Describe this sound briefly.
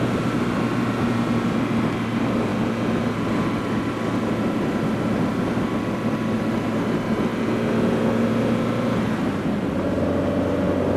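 BMW E30 320is's S14 four-cylinder engine, fitted with Schrick cams, a carbon airbox and an Evo2 muffler, running at steady cruising revs under wind and tyre noise.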